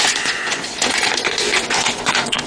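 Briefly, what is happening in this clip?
Plastic trading-card pack wrapper crinkling and tearing as it is opened by hand.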